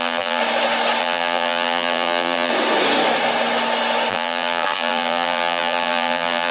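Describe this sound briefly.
Steady hum of shop background noise with scattered light taps and knocks from a melamine jig being handled, set down and pressed onto a wooden tabletop.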